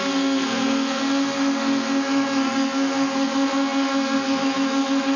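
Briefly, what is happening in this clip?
Electric motors and propellers of a radio-controlled aerial drone, heard close up from the camera it carries, giving a steady pulsing hum.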